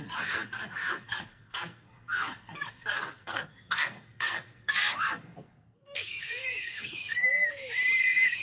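Japanese macaque troop calling: a run of short, harsh calls about two a second. About five and a half seconds in, these give way to short rising-and-falling coo calls over a steady hiss.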